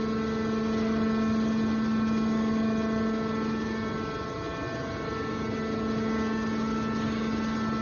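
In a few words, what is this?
hydraulic baler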